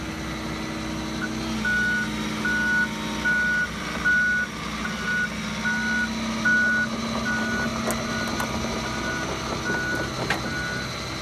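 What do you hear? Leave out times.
John Deere 75D compact excavator's diesel engine running steadily.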